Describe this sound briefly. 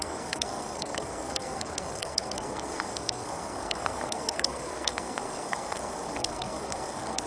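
Footsteps on gravel and dry leaf litter: faint, irregular small crunches and ticks over a steady low hiss.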